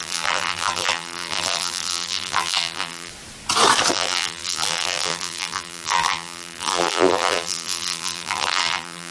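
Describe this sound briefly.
Plastic K-Cup coffee pods being slid one by one into the wire slots of a metal pod carousel.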